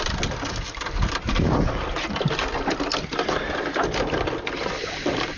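Irregular clicks and knocks from fishing gear being handled on a small boat, with one louder thump about a second in.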